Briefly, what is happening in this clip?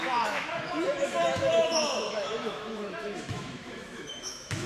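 Voices talking over one another in a large gym, with a basketball bounced a few times on the hardwood court at irregular gaps. A few brief high squeaks come through.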